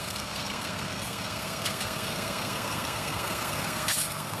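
Heavy diesel work vehicles idling steadily, with a couple of short scraping knocks about two and four seconds in.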